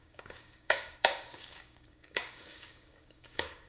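A spoon stirring pasta salad in a mixing bowl: the pasta and vegetables rustle, with four sharp knocks of the spoon against the bowl.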